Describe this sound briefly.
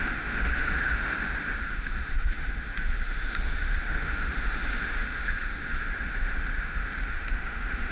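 Skis hissing and scraping steadily over packed snow on a downhill run, with wind buffeting the microphone in a low, gusty rumble.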